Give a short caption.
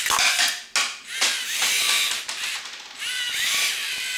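Lego Mindstorms NXT servo motors whining in short bursts as the tracked shooterbot drives and turns, each burst rising and falling in pitch.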